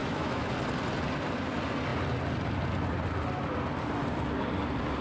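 Steady rumble of an S-gauge model passenger train rolling past over the track.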